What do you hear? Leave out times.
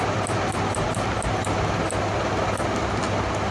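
A computer mouse button clicking repeatedly and irregularly, dozens of short sharp clicks, some in quick pairs, over a steady low hum.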